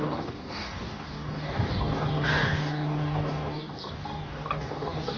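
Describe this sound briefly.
Playground merry-go-round spinning.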